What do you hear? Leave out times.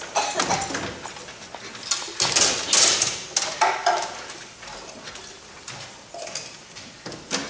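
Furniture and props being shifted about between scenes: irregular knocks, bumps and scuffs with footsteps.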